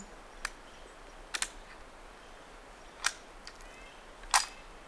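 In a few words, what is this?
clicks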